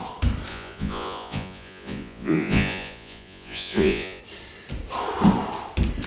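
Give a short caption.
Repeated thuds of hands and feet landing on a hardwood floor during burpees without a push-up, with hard breathing between the landings.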